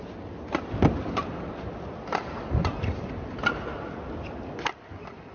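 Badminton rackets striking a shuttlecock in a fast doubles rally: a string of sharp cracks at irregular intervals over arena hall noise. The last strike comes a little over four and a half seconds in, after which the sound drops.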